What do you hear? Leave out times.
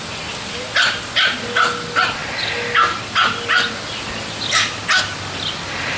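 Pug puppy yapping: short, high barks in quick bouts of two to six, again and again.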